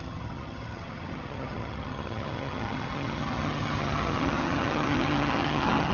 Berlin: Vermessungspunkt Friedelstraße / Maybachufer - Klangvermessung Kreuzkölln ::: 27.06.2010 ::: 01:33